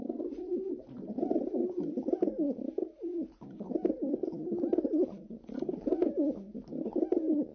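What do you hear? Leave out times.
Pigeons cooing in low, continuous repeated phrases.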